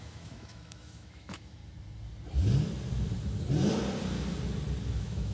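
Holden Commodore SS 6.0-litre V8 running at idle, then revved in two quick throttle blips about a second apart, each a sharp rise in pitch. It runs on steadily at a louder level after the second blip.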